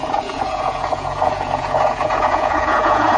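De'Longhi espresso machine's steam wand, switched to its cappuccino setting, frothing milk in a stainless steel pitcher: steam hissing and crackling through the milk over a low steady hum, getting louder toward the end.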